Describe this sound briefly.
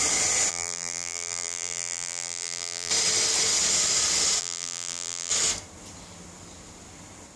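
Model Munich J1.30 tram running on its layout: a steady, high whirring hiss from its small electric motor and wheels on the rails.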